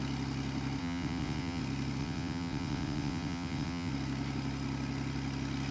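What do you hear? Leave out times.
Atlas Copco XA 420 portable diesel air compressor running steadily, a constant low engine drone that does not change in pitch or level.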